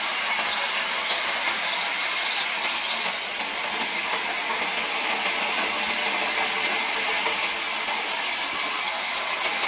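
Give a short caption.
Large wheel band saw ripping a thick plank lengthwise: a steady, even hiss of the blade cutting through the wood, with no change in level.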